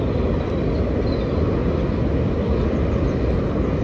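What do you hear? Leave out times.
Outdoor ambience: a steady low rumble with a few faint bird chirps now and then.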